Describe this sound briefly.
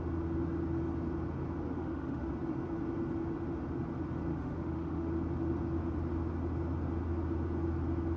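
Inside the cabin of a Boeing 737-800: steady engine and airflow noise from its CFM56-7B turbofans running at constant thrust, with an even droning tone and a low hum.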